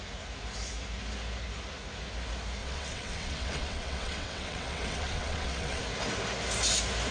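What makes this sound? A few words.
diesel locomotive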